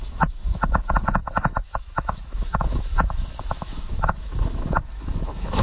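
Airsoft guns firing: scattered sharp pops, then a rapid burst of about ten shots a second near the end. Under them is a steady low rumble of wind and handling noise on the moving body-worn camera.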